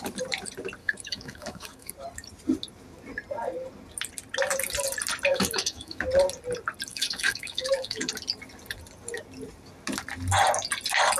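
Muscovy duck dabbling its bill in a tub of water and chopped kale as it eats: small wet splashes and drips in irregular bursts, loudest near the end.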